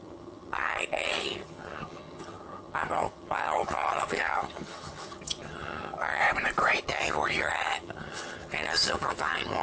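A man whispering close to the microphone, in short bursts with brief pauses between them.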